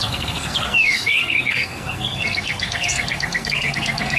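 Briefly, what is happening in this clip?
Caged small songbirds chirping and trilling together, with fast runs of repeated high notes overlapping one another.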